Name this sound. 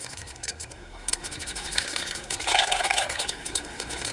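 bar clamp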